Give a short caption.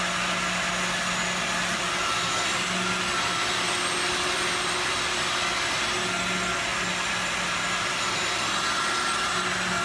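Heavy wrecker's diesel engine running steadily with an even hum and a faint, wavering high whine, as the wrecker's controls are worked.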